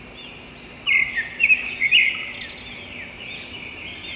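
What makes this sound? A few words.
bird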